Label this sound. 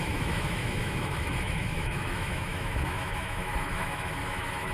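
aircraft engine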